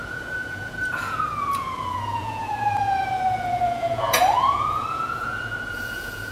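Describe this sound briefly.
Emergency vehicle siren wailing.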